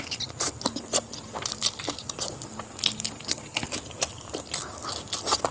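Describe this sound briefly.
Close-miked chewing of a mouthful of rice, quail eggs and chicken: dense quick wet clicks throughout.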